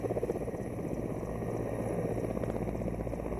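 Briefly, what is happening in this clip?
Mi-17 helicopter's twin turboshaft engines and main rotor running steadily as it taxis off the runway to its parking spot after landing, gradually getting a little quieter.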